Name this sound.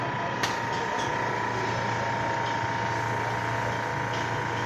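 machine hum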